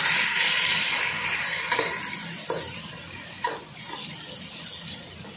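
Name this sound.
sizzling oil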